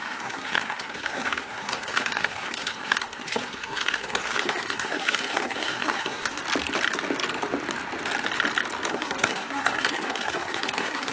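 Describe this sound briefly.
Many marbles spinning round the clear plastic funnels of a marble run and rolling through its plastic tubes and tracks: a continuous rolling whirr with dense, rapid clicking and rattling as the marbles knock against each other and the plastic.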